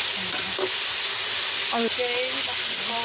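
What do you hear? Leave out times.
Minced chicken sizzling in sauce in a wok as a spatula stirs it, with repeated scrapes and clicks of the spatula against the pan.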